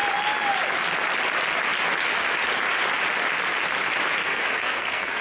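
Audience applauding, with a single high held note that ends about a second in. The clapping tapers off near the end.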